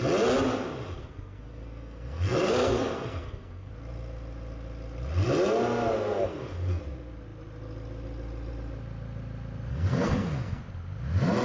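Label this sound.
car engine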